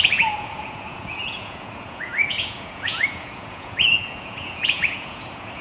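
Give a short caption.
Small birds chirping.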